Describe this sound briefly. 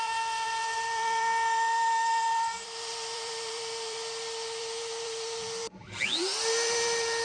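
Inventables CNC router spindle carving letters into a wooden block, a steady high-pitched whine.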